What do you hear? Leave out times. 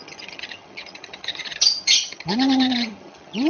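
Four soft, low hoots, each a short note that rises and falls.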